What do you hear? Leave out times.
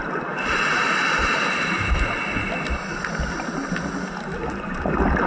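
Underwater breathing of a scuba diver.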